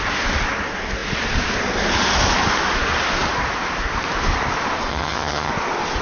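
Rushing road noise from passing traffic mixed with wind on a phone's microphone while walking, swelling as a car goes by about two and a half seconds in, with scattered low knocks from the phone moving.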